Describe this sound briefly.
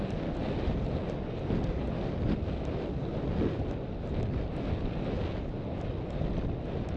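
Wind buffeting the microphone of a rider's head-mounted camera as a horse gallops across a cross-country course, a steady rushing roar. Faint hoofbeats come through underneath.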